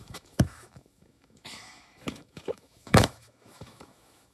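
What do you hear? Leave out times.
Handling noise: a string of knocks and thuds.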